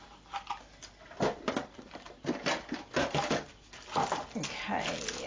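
Hands handling craft supplies in a plastic storage box: a run of small clicks and taps as pieces are dropped into the compartments, with a brief rustle of packaging about four and a half seconds in.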